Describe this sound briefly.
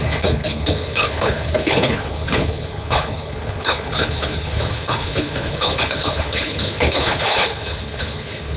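Stir-frying in steel woks: a metal ladle clanking and scraping against the wok as food sizzles, over a steady low hum.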